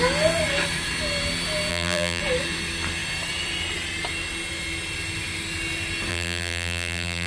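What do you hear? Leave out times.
HX708 coaxial RC toy helicopter's small electric rotor motors running steadily in flight, a low hum under a thin high whine.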